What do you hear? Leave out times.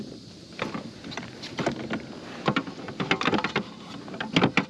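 Sharp knocks and rattles on a kayak, in quick clusters, as a freshly landed bass is handled aboard.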